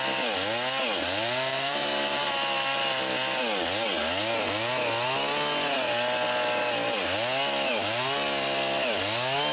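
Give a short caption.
Stihl two-stroke chainsaw cutting into a standing tree trunk near its base, running at high revs.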